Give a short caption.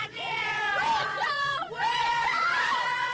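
Concert audience screaming and cheering: many high-pitched voices shrieking over one another.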